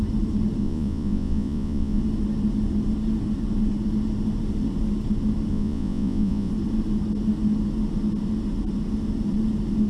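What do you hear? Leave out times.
Steady cabin rumble of a Boeing 777-300ER taxiing, its GE90-115B engines running at taxi power.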